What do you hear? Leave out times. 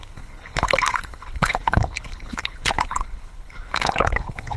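Water sloshing, splashing and gurgling as a snorkeler swims, with the microphone passing between the surface and underwater. Many sharp, irregular clicks and knocks run throughout.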